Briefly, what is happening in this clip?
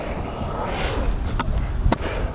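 Small hard wheels of a skateboard and a kick scooter rolling over skatepark concrete, with several sharp clacks of hits and landings.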